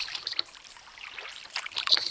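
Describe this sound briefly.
Kayak paddle strokes.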